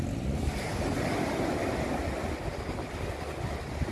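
Small waves breaking and washing up the sand at the shoreline, the wash swelling up about a second in, with wind buffeting the microphone. A motorboat engine hums in the background at the start and again near the end.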